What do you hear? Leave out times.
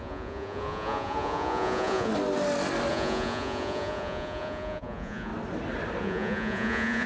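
About six supercars and racing cars driving past one after another under hard acceleration, each engine note climbing through the revs as the sound swells and fades. They include a Ferrari Roma Spider and the Ferrari 499P hypercar with its twin-turbo V6 hybrid.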